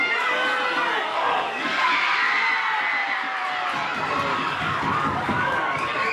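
Players and spectators cheering and shouting as a goal goes in at a women's football match, many high voices overlapping.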